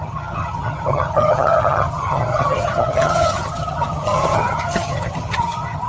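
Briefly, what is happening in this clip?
Chickens clucking, a string of short calls.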